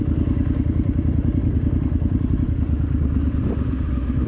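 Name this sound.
motorcycle engine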